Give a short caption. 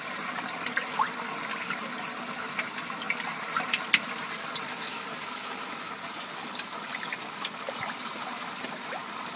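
Steady running, trickling water in a silver perch tank, with scattered small splashes and pops as the fish take floating pellets at the surface.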